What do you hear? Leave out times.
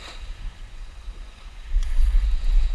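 Wind buffeting the camera microphone.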